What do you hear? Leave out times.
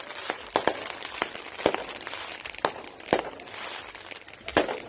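Fireworks and firecrackers going off.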